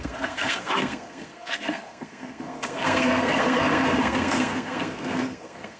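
Handling noise from a phone held in the hand: rubbing and scraping on its microphone with a few knocks, then a steady rubbing stretch of about two and a half seconds from about three seconds in.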